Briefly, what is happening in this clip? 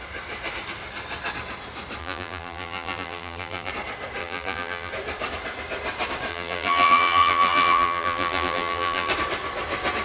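Gresley A3 steam locomotive 60103 Flying Scotsman, a three-cylinder Pacific, approaching at speed with its train, the sound growing steadily louder.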